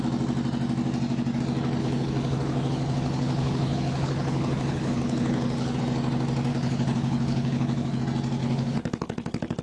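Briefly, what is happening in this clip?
Engine of a tour bus running at idle with a steady low hum and fast even pulsing.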